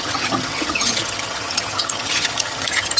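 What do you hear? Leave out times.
A marimba being taken apart by hand.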